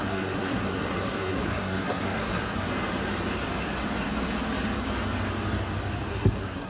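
Ford F-150's engine idling steadily, running after a fresh automatic transmission fluid and filter change. Two brief knocks sound near the end.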